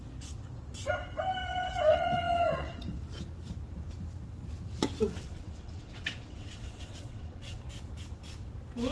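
Rooster crowing twice: one long, level call about a second in, and a second, lower crow starting near the end.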